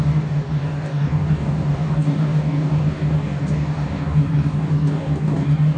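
Steady low mechanical drone: one constant hum with a fainter tone above it over a low rumble, unchanging throughout, as from a running machine or vehicle carrying the listener.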